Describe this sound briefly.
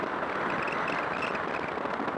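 Wind rushing over the microphone of a camera mounted outside a moving car.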